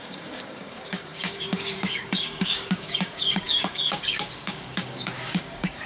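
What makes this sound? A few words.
pottery paddle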